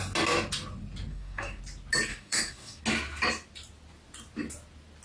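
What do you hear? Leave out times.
Metal spoons and chopsticks clinking and scraping against bowls at a meal: a string of sharp, irregular taps.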